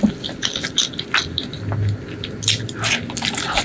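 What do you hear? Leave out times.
Close-miked chewing of a mouthful of rice and curry.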